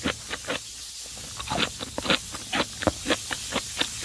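A person chewing a mouthful of balut duck embryo: a run of short, sharp chewing clicks, about three or four a second, with a brief pause about a second in.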